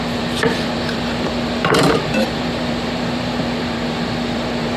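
Chef's knife knocking on a wooden cutting board as tomatoes are cut and cleared: one light knock, then a louder cluster of knocks about two seconds in, over a steady low hum.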